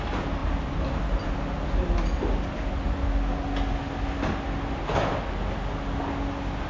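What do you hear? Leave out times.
Workshop noise around a car's front suspension: a steady low hum with a few short metal knocks and clanks of tools and parts.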